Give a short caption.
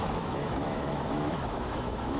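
Enduro motorcycle engine under way, revs rising and falling as the throttle is worked.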